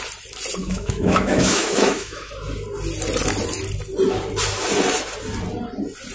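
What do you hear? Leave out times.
Dry sand pouring in thin streams into a basin of water, a soft hissing patter that swells and fades with each pour.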